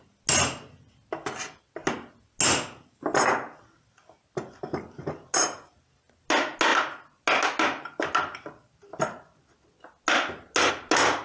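Hammer blows on a hoop driver, driving the metal hoop down to tighten the staves of a wooden bucket: sharp knocks, irregular and coming in quick groups, with brief pauses.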